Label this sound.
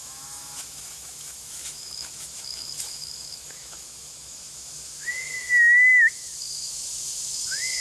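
crickets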